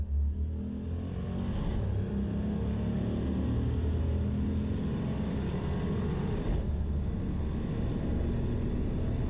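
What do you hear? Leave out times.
Turbocharged 4.6-litre two-valve V8 of a Ford Mustang Bullitt, heard from inside the cabin on a quarter-mile pass.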